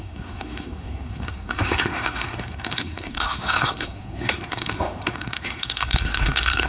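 Light knocks and clinks of a steel plate and snail shells against an iron wok of water, then a dense run of clattering, crackling clicks building near the end as the plate is tipped over the wok.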